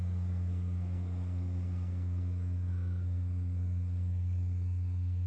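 Truck-mounted sound system's subwoofers putting out a loud, steady, deep bass tone during a sound check, unchanging in pitch.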